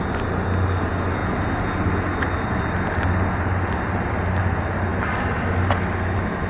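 Steady outdoor background noise with an even low hum and a few faint ticks.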